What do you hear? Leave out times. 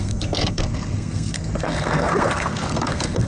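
Paddle strokes in water: the blade of a stand-up paddle dipping and pulling.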